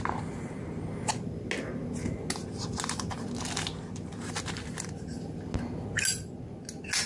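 A cardboard lighter box and the clear plastic sleeve around a Zippo lighter being handled and unwrapped: light rustling and small clicks. Two loud, sharp snaps come near the end.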